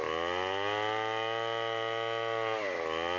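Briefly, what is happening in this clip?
Chainsaw engine running loud.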